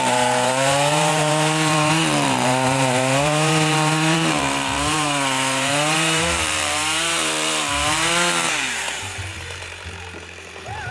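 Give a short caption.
Petrol chainsaw cutting through a thick log.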